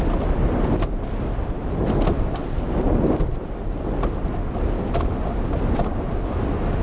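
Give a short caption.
Wind buffeting the camera's microphone over rushing water, as a sailing catamaran's hulls drive through chop at speed, with many sharp splash hits of spray.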